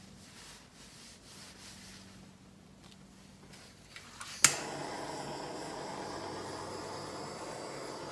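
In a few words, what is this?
butane torch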